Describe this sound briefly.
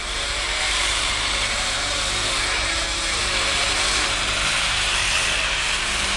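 Electric drive motors in the joints of the Syntelmann telemanipulator arm whirring as the arm follows the operator's movements. The whine rises and falls in pitch as the joints start, stop and change speed.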